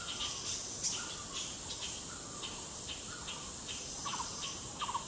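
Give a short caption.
Forest insects droning in a steady high-pitched chorus.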